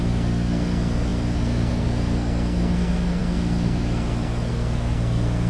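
Douglas DC-3's two radial piston engines and propellers running at steady approach power, an even drone that holds without change.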